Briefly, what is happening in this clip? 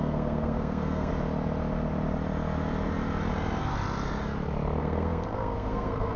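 Motorcycle engine running steadily while riding on the road.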